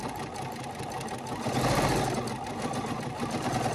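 Bernina 505 QE sewing machine stitching continuously while free-motion quilting, with its BSR stitch-regulator foot fitted: a rapid, even run of needle strokes, a little louder about halfway through.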